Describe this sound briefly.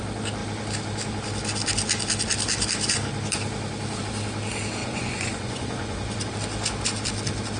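Comb teeth scratching and raking through coarse, tightly coiled hair and across the scalp as cornrows are picked apart, in clusters of quick crackly scratches. A steady low hum runs underneath.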